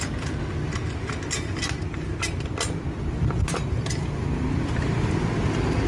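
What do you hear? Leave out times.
Scattered light metallic clicks and clinks as a chain saw bar, its chain and bolts are handled and fitted onto a battery angle grinder's chain saw attachment, over a steady low rumble.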